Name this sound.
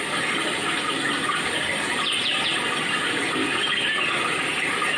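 running water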